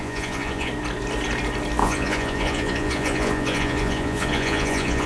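Aquarium water trickling and splashing at the surface, with small irregular drips, over a faint steady hum.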